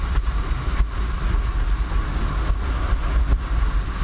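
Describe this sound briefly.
Wind buffeting the microphone of a rig-mounted action camera on a windsurfer planing in a strong breeze, with water rushing and spraying off the board. The rumble is steady and does not let up.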